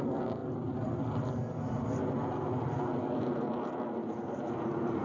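Steady jet engine noise from an F-35A's Pratt & Whitney F135 afterburning turbofan as the fighter flies its display manoeuvres overhead.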